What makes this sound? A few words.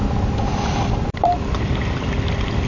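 background noise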